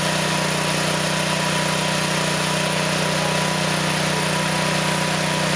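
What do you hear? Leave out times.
Small gas engine on a trailer-mounted metal roll-forming machine, running steadily with an even hum.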